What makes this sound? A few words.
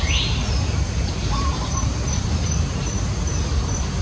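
bird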